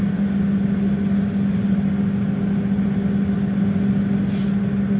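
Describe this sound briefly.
Interior of a passenger train coach under way: a steady hum with a constant low drone, and a few faint clicks.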